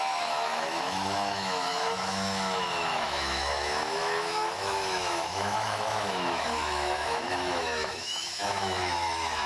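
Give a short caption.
Angle grinder with a thin cut-off disc cutting through the sheet-steel roof of a truck cab, its pitch dipping and recovering as the disc bogs into the metal.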